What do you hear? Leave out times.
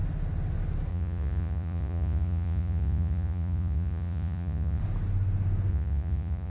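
Motor cruiser's engines droning steadily at cruising speed, a strong low hum that swells and eases slightly, with a rush of wind and water noise over it.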